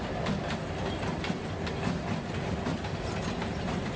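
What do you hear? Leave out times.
Freight train of boxcars and covered hoppers rolling past close by, the steel wheels clacking steadily over the rail joints.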